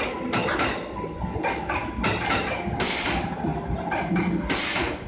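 JR 211 series electric train running past, its wheels knocking over rail joints and points in a string of irregularly spaced clunks.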